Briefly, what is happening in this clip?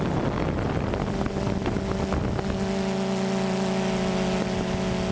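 DJI Phantom 2 quadcopter's four electric motors and propellers heard from the GoPro on board: a steady, several-toned hum over the rush of air from the props.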